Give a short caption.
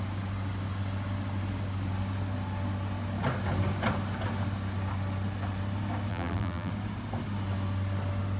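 Komatsu PC200 excavator's diesel engine running steadily as its boom and bucket paddle the pontoon through the water, its pitch rising and falling a little, with a few sharp knocks now and then.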